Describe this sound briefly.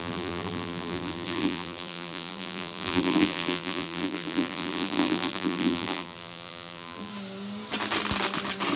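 Bissell upright vacuum cleaner running with a steady hum that wavers in pitch as it is pushed.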